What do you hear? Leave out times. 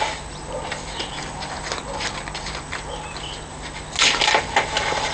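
Scattered clicks and knocks from the drain-survey camera and its push rod being handled and hauled back through the pipe.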